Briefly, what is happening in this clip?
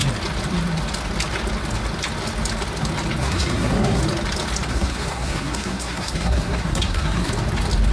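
Heavy rain pouring steadily.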